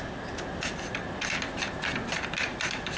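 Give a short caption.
Irregular clicks and rattles of hard plastic parts as the union nut on a plastic diaphragm valve's true union end is worked loose by hand.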